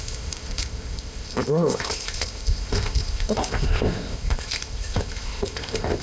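Water lapping against a small fishing boat's hull under a low rumble, with scattered light clicks and knocks as a spinning rod and reel are handled while fishing. A short vocal sound about two seconds in.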